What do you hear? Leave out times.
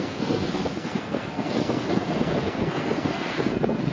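Strong wind buffeting the microphone, with small waves washing onto a sandy shore underneath.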